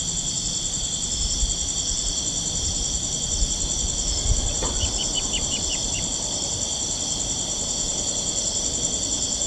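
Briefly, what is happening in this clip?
A steady, high-pitched chirring insect chorus, like crickets, with soft short peeps from young Brahma chickens breaking in several times.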